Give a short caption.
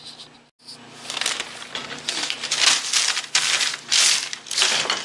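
Sheet of paper crinkling and crumpling while split wood kindling is handled on it.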